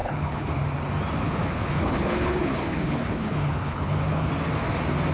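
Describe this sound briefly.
Mercedes-Benz OF-1721 bus's six-cylinder diesel engine held at high revs while the bus stands still.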